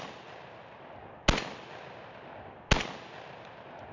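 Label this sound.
shotgun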